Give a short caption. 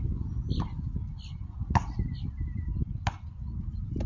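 Wind buffeting the microphone, with several sharp knocks of a basketball bouncing on the court.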